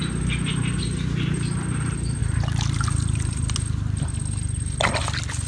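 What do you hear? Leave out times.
Hands working in wet mud and handling a plastic bag: small crackles and a few short rustles.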